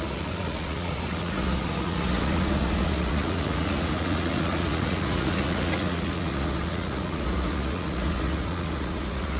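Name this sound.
heavy machinery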